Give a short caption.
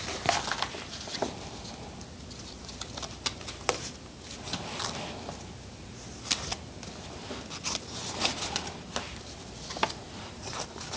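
Paper pages of a homemade planner insert being turned one after another, a brief rustle or flap with each page at irregular intervals.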